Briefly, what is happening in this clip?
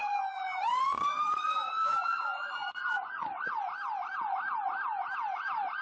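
Police sirens.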